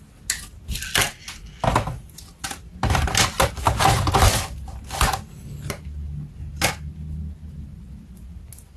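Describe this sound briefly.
Scattered clicks, taps and scrapes from hands handling a laptop's plastic case on a table.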